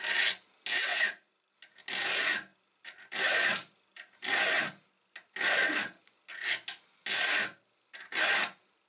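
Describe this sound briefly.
A hand saw's teeth being sharpened with a file.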